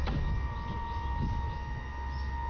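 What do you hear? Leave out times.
A ferry's powered boarding gangway lowering.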